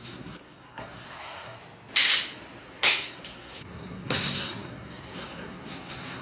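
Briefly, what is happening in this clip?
Small hand brush sweeping across a wooden floor into a dustpan: soft scratchy brushing.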